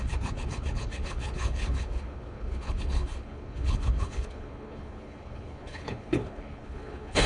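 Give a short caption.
Hacksaw blade sawing back and forth across the head of a small steel screw held in a vise, cutting a new screwdriver slot in weld-built-up metal. The strokes come in runs.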